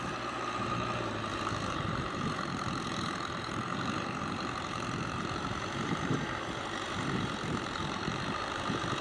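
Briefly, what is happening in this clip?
Diesel farm tractor engine running steadily as it works a flooded, muddy rice field with a front blade, with a few brief thumps.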